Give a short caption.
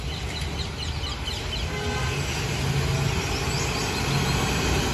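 Diesel engines of heavy Tata tipper trucks running as they drive across dirt ground, a steady low rumble.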